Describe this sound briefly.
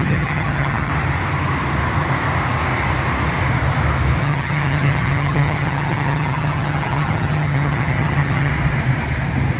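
Steady motor-vehicle noise: a continuous low engine hum under an even rushing road noise, with no breaks or sudden events.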